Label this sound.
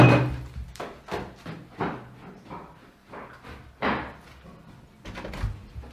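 footsteps and door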